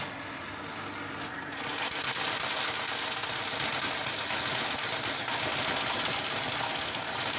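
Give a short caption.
Ridgid drain-cleaning machine running, its spinning steel snake cable rattling steadily as it turns in the pipe.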